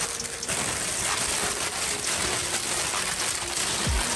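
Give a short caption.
Crumpled kraft packing paper crinkling and rustling as it is pulled out of a box and unfolded by hand.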